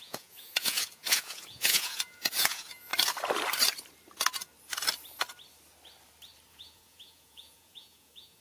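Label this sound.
rocks in water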